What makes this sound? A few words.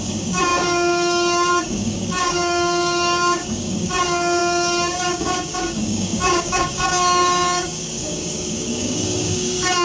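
CNC router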